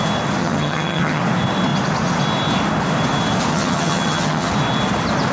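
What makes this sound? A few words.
traffic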